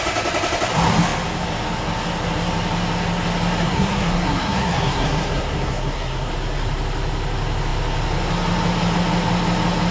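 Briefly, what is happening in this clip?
Semi-truck's Cummins ISM diesel engine idling steadily, heard from inside the cab.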